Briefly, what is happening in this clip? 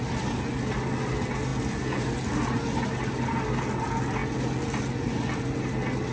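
Electric motors of an R2-D2 replica droid's dome mechanism running steadily, with a constant hum, while the periscope and panels extend and the dome turns. A regular clicking runs through it, caused by the dome drive wheel being out of balance.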